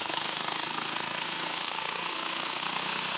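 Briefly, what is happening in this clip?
6.5 hp Tecumseh OHV single-cylinder four-stroke engine with a straight-pipe exhaust running on a moving mini bike, its pitch falling and rising with the throttle.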